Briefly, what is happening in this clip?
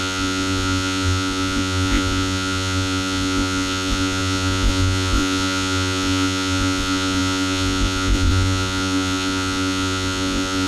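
Steady hiss of heavy storm rain, with wind gusting on the microphone as an uneven low rumble.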